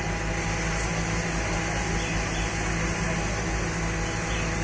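Heavy construction machinery running: a steady, even engine hum that holds one pitch, with no knocks or changes.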